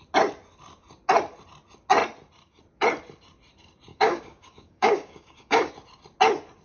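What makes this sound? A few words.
dog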